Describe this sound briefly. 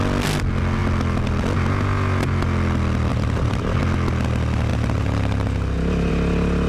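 KTM 950 Adventure's V-twin engine running through an Akrapovic exhaust with its dB killer fitted. The revs rise and fall again and again.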